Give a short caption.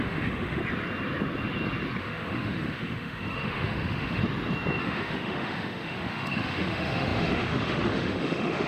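Embraer ERJ-140 regional jet's twin rear-mounted Rolls-Royce AE 3007 turbofans on a landing approach with gear down.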